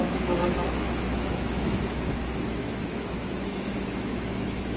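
Steady low hum and rumble of a JR 205 series electric commuter train at the platform, with a faint voice in the first second.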